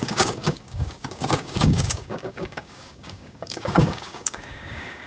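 Cardboard shipping box and boxed model kits being handled: scattered rustling and knocks, with a dull thump about one and a half seconds in and a sharp knock a couple of seconds later.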